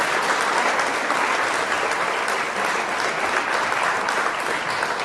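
Audience applauding, a steady clatter of many hands clapping that cuts off abruptly near the end.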